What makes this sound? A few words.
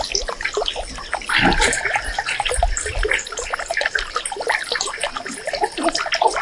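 water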